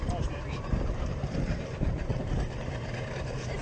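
Outboard motor idling steadily, a low hum, as two boat hulls are held together, with a couple of thuds about one and two seconds in.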